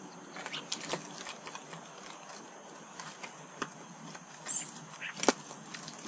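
Scattered sharp taps and clicks, the loudest about five seconds in, with a short high chirp about four and a half seconds in: small garden birds feeding and calling at a bird feeder.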